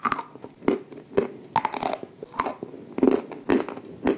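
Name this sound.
chalk chewing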